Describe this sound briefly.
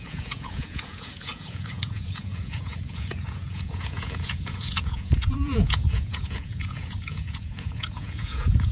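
Close chewing, slurping and lip-smacking of people eating a spicy raw shrimp salad with their fingers, with short voiced exclamations between mouthfuls.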